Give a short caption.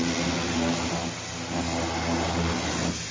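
Pressure washer running: a steady motor drone under the hiss of the high-pressure water jet blasting stripped paint and rust residue off bare steel body panels, with brief dips a few times.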